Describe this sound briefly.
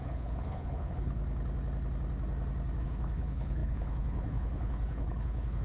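Harley-Davidson Street Glide Special's V-twin engine idling steadily.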